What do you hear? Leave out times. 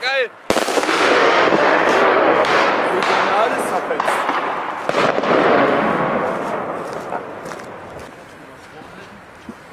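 Large firecrackers set off in a street.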